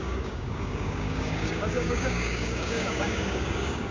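Street traffic with a motor vehicle's engine running close by, a steady rumble that swells slightly mid-way, under indistinct voices.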